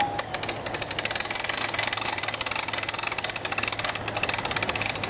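ATV engine idling steadily, a rapid, even knocking over a low hum.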